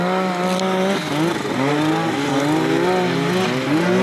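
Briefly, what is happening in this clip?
Snowmobile engine revving under throttle, its pitch stepping up and down as the rider works it on a steep snow slope.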